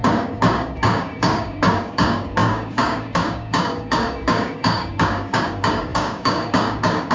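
Body hammer striking a steel fender apron against a dolly around a tack weld: a steady run of sharp, ringing metal blows, about two and a half a second. The hammering draws the sheet metal in tight to the weld.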